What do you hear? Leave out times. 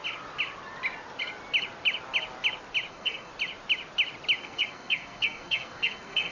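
Small birds chirping.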